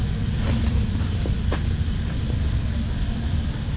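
A steady low rumble with faint insects chirring high above it, and a couple of soft clicks a second or two in.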